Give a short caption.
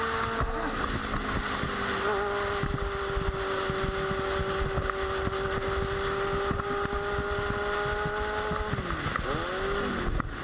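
Kawasaki Z900's inline-four engine through an Akrapovic exhaust, under way at speed.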